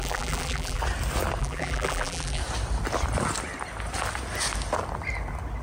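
Footsteps on a gravel driveway, an uneven run of about two steps a second.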